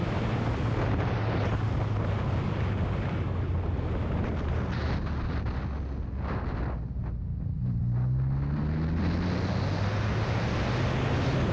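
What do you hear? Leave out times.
2014 Yamaha FZ-09's three-cylinder engine running under way, with wind rushing over the microphone.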